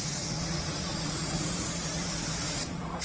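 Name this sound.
spray gun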